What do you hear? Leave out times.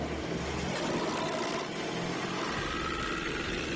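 Tractor-mounted Heizomat wood chipper running and chipping a log.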